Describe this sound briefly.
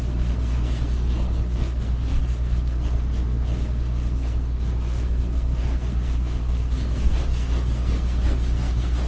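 Pencil scratching and rubbing on paper in light sketching strokes, with a few slightly louder strokes here and there, over a steady low hum.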